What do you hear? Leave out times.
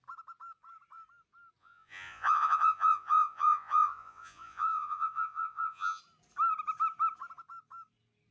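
Zebra dove cooing.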